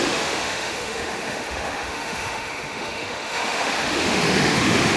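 Sea waves breaking and washing up a pebble beach, the surf swelling near the start and again from about three and a half seconds in.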